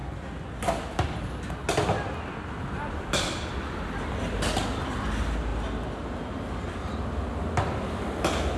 Daimyō, Chuo Ward, Fukuoka, Japan - City Centre Batting Range
Baseball Batting Practice
福岡県, 日本